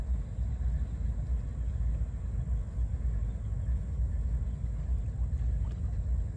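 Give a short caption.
Low, unsteady rumble of wind buffeting the microphone.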